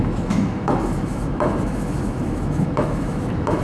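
Chalk writing on a blackboard: about five sharp taps of the chalk, spaced irregularly, over a faint scratching as the letters are drawn.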